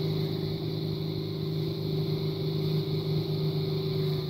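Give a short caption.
Electric potter's wheel motor humming steadily while wet clay is worked by hand on the spinning wheelhead, with soft watery sounds from the clay.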